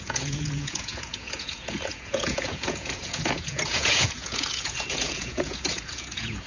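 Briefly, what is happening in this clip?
African elephant browsing close by on a dry tree, with faint, irregular crackling and snapping of twigs and dry leaves as it strips branches into its mouth and chews.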